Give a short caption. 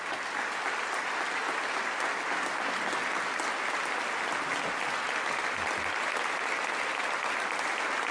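Sustained applause from a large audience.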